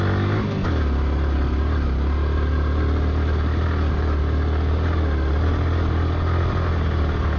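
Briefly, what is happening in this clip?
Yamaha R15's single-cylinder engine running under load on a ride over loose sand.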